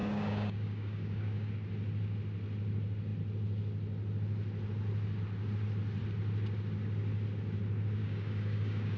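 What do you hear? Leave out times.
Diesel engines of a combine and tractor running steadily during corn harvest.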